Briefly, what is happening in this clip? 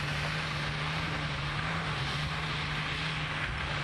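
Off-road 4x4 engines working hard up a steep dirt climb, the revs rising and falling as the driver works the throttle.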